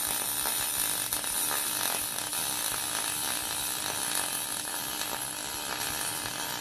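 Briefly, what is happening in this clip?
MIG welding arc crackling steadily while a bead is laid on a small sheet-steel bracket.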